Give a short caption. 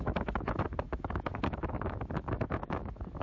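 Strong wind buffeting the microphone.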